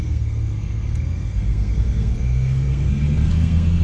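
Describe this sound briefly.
Car engine and road noise heard from inside the cabin as the car climbs a steep hill.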